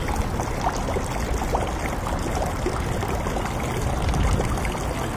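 Steady outdoor rushing noise with a heavy low rumble, even throughout.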